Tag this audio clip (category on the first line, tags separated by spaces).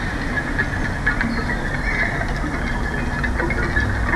Soundscapes > Nature
field-recording modified-soundscape sound-installation weather-data